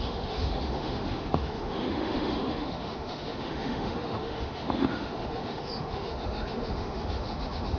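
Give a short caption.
Assorted wild bird calls and chirps.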